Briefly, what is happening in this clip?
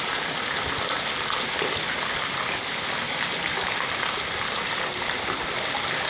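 Rain falling steadily on a wet street: a dense, even hiss with many small drop splashes.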